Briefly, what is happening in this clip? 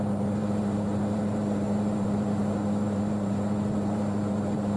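Propeller airliner's engines and propellers droning steadily in cruise, heard inside the cabin: a constant low hum with a steady tone over a rush of air.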